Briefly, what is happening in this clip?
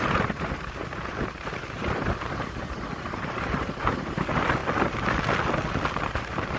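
Wind buffeting the microphone of a moving motorcycle, a steady low rumbling rush mixed with road noise.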